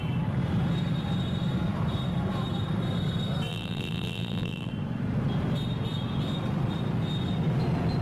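Motorcycles, scooters and SUVs in a slow procession passing close by on a road, their engines running in a steady, loud mix. Thin high-pitched whining tones come and go over the engine noise.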